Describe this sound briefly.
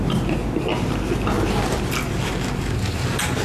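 A man chewing a mouthful of crunchy hard-shell taco close to the microphone: quiet, irregular crunches and mouth sounds.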